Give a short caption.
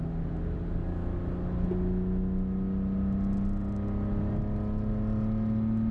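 Toyota Aygo with a K&N intake driving, heard inside the cabin: steady engine and road noise.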